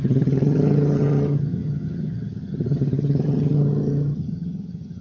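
A small motorcycle engine running close by with a fast, even pulse, fading away about four and a half seconds in.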